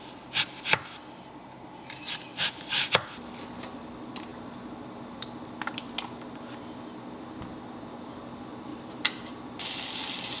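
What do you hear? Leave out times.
A knife cutting avocado and red onion on a plastic cutting board: a handful of sharp knocks of the blade on the board.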